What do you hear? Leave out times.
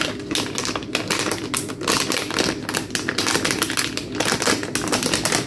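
Clear plastic bag crinkling as hands open it and pull out a coil of wire fairy lights: dense crackling rustles in long runs.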